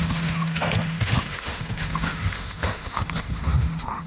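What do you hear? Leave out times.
Dogs playing rough together on dry grass and leaves: scuffling, rustling and dog noises throughout, over a steady low hum.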